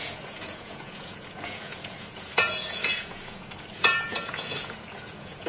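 A steel ladle stirring a thick, bubbling colocasia-leaf curry in a metal pot, over a steady simmering hiss and bubble. The ladle clinks against the pot about two and a half seconds in and again a second and a half later.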